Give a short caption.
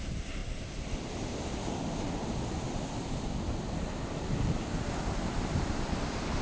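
Ocean surf breaking and washing up the sand in swells that build and fade, with wind buffeting the microphone.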